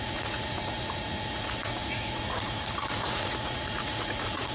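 A parcel being opened and its contents handled by hand: scattered light clicks and rustles, with a few sharper clicks, over a steady low background hum.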